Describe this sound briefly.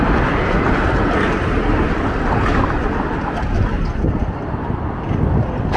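Busy city street sound.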